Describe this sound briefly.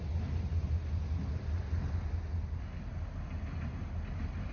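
Diesel freight train with covered hopper cars, a steady low rumble.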